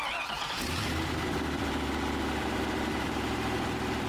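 Turbocharged LS V8 in a Volvo starting up: a brief crank that catches in under a second, then settling into a steady idle. This is the first start after the fuel system was primed.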